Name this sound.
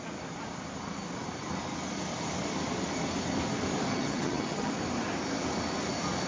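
train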